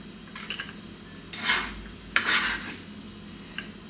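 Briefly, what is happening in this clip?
Chef's knife scraping diced onion off a plastic cutting board into a glass bowl: intermittent scrapes and clinks of the blade on board and glass, with quiet gaps between.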